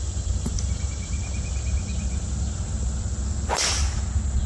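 A golf driver striking a ball off the tee: one sharp crack just under four seconds in.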